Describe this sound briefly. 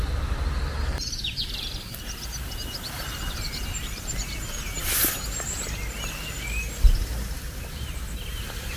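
Songbirds chirping and singing over a low rumble, with two brief low knocks.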